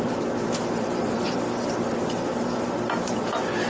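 Scissors snipping through ghost peppers: a faint click early, then two sharper snips about half a second apart near the end, over a low steady hum.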